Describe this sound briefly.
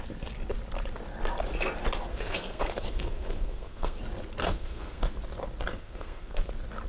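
A person biting into and chewing a mini cheese pizza close to a clip-on microphone, with irregular crisp crunches of the crust between chews.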